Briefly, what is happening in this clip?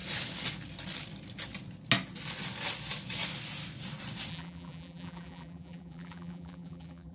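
Plastic piping bag crinkling and rustling as it is handled and squeezed, in two spells.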